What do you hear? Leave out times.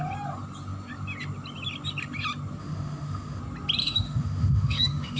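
Domestic canary giving scattered short chirps and sweeping call notes, with a few brief chattering bursts, in the 'ngeriwik' chatter style.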